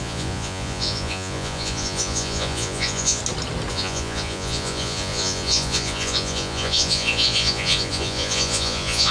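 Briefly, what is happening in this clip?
UV ink pouring from an upturned plastic bottle into a UV printer's ink tank.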